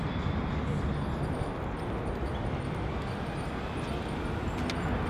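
Steady city street ambience: a continuous low rumble of traffic with no distinct events.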